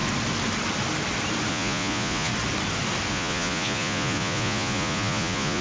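Steady rain falling, an even hiss, with a couple of sharp drip ticks near the middle.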